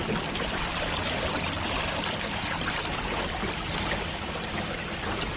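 Electric kayak trolling motor running with a steady low hum over a continuous wash of water noise, with rain falling on the lake.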